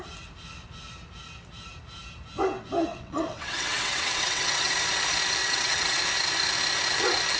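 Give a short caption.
Bauer 20V cordless electric chainsaw running with a steady high whine as it cuts through a small tree trunk low down, after a few short sharp sounds.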